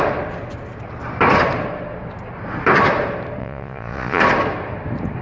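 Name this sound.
pile driver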